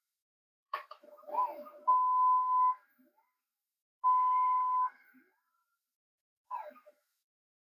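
xTool D1 laser engraver's gantry stepper motors moving the laser head through a framing pass. A click is followed by a short whine that rises and falls in pitch, then two steady high whines of about a second each, a second or so apart.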